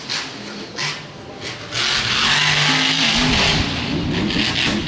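Grave Digger monster truck's supercharged engine running hard as the truck drives and jumps, growing louder about two seconds in, with its pitch dipping and rising as the throttle changes.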